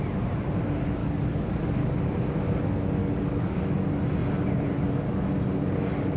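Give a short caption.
City ambience.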